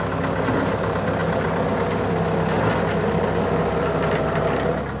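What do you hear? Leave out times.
Scania Super 50 truck's diesel engine running steadily at idle while the aerial lift's boom is raised.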